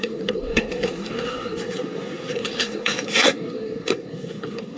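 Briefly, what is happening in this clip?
Scattered light clicks and clinks of small hard objects, like tableware or utensils being handled, over a steady low hiss.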